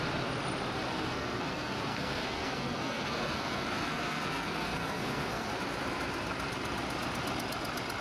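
Diesel tractor engines running as a procession of tractors drives past one after another: a modern tractor, a blue New Holland, then a vintage red Massey Ferguson. The engine noise is steady, and a fast, even ticking comes in near the end.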